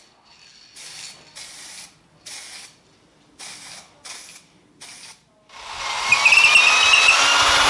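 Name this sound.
electric drill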